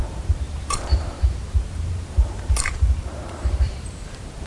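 Three short, sharp splashes at the water's surface, about two seconds apart, as a topwater lure is twitched across the water and small fish strike at it. A low rumble runs underneath.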